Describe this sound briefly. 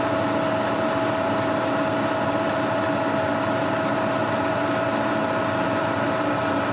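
Milling machine running.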